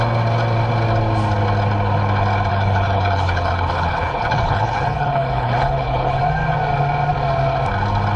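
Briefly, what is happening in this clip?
1942 Diamond T 980 wrecker's engine running as the truck drives, heard close up, its pitch rising and falling several times.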